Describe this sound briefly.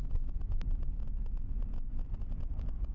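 A car driving, heard from inside the cabin: a steady low rumble of engine and road noise, with a couple of faint sharp ticks.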